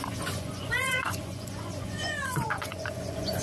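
A cat meowing about three times, short calls that rise and fall in pitch. Between the calls come a few sharp clicks as karonda berries are cut against a metal blade over a steel plate.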